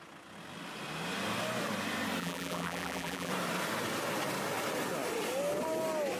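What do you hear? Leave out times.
A 4x4 off-road vehicle's engine revs up and is held under hard load as the vehicle climbs a muddy slope, with dense noise from its tyres churning mud.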